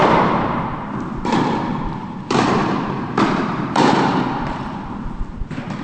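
A tennis rally in a large indoor hall: about half a dozen sharp pops of racket hits and ball bounces, each ringing on in the hall's echo.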